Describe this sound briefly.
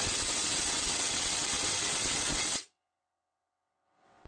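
Dual microwave-oven-transformer Tesla coil with a copper primary coil firing: the loud, dense crackle of its discharges striking the ground and a ladder.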